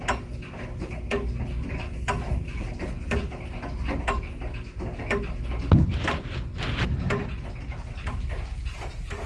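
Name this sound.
grandfather clock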